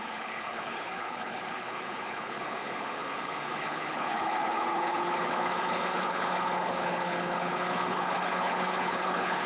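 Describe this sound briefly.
John Deere 7260R tractor's six-cylinder diesel engine running steadily under load while pulling a seven-furrow Kverneland LO 100 on-land plough through the stubble.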